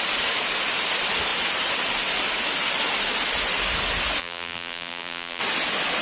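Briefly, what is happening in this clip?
Steady rush of a waterfall's stream running over rock ledges.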